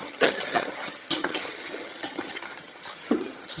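Irregular footsteps and knocks on old wooden steps and boards: a handful of separate thumps spread across a few seconds.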